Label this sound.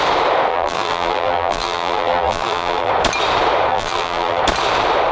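pistol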